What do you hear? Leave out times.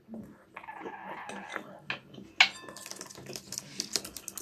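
Close-up eating sounds: chewing and cutlery clicking against a bowl. A pet budgerigar chirps in between.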